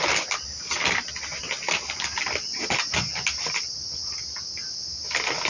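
Plastic courier mailer rustling and crinkling as it is handled and cut open with scissors, with irregular clicks and snips that die down for a second or so and pick up again near the end. A steady high-pitched chirring runs in the background.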